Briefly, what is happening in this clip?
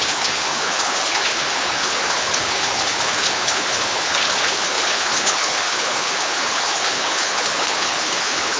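Heavy rain falling steadily, with many individual drops ticking close by.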